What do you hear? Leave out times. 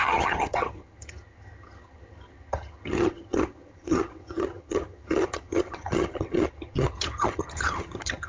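Crunching and chewing of Mang Juan chicharron snack: crisp pieces bitten and chewed in many sharp, irregular crackles, with short pauses between mouthfuls.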